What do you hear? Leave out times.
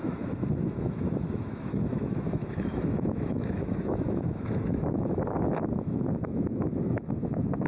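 Wind buffeting the camera's microphone: a dense low rush that rises and falls in gusts.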